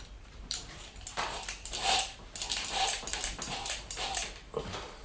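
Handling noise from a hand-held power drill being positioned against a wooden frame: scattered light clicks and rustles, with no drilling yet.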